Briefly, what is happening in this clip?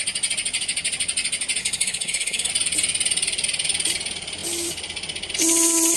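Butane-fired live-steam Accucraft Emma Forney, a garden-scale narrow-gauge locomotive, chuffing in a fast steady beat that grows louder as it approaches.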